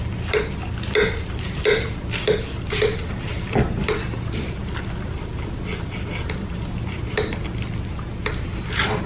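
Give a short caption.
Kitchen knife cutting down through a baked taco lasagna.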